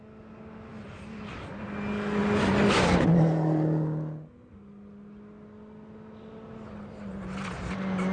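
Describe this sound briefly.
Two rally cars flat out on a gravel stage, one after the other: each engine note builds in loudness as the car approaches, peaks as it passes close, and drops in pitch as it goes by.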